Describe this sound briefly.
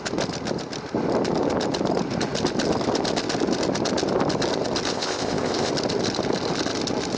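Modified kids' electric micro scooter ridden at speed: loud, fluctuating road and wind noise picked up on the scooter, with rapid rattling clicks from the frame and wheels.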